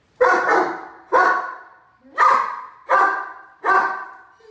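A five-month-old harlequin Great Dane puppy barking, a run of about six loud barks roughly a second apart.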